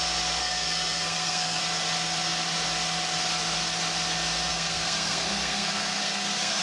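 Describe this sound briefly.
Brother Speedio S700X1 CNC machining center running a dry cycle program, with no part being cut: a steady machine hum with several held tones, under the hiss of flood coolant spraying inside the enclosure.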